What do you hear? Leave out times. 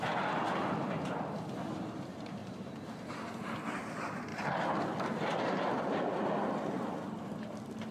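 A burning garbage truck being hosed down.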